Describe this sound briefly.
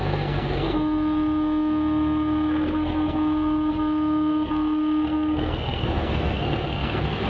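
Ro-Ro ferry's engine running steadily under way, with water rushing along the hull.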